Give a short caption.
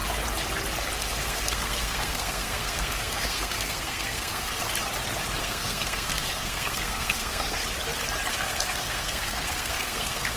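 Water trickling and running steadily, with fine splashing.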